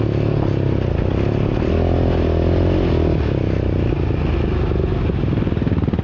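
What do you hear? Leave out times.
ATV engine running steadily while riding.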